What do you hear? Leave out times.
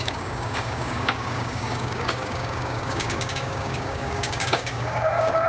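Mercury 115 four-stroke outboard idling with a steady low hum as the boat is driven slowly onto its trailer, with a few sharp knocks along the way.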